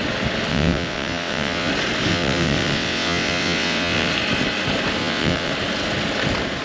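Motorcycle on the move, most likely a Hero Xpulse 200 4V: a steady rush of riding wind over the microphone, with the engine running underneath at an even pace.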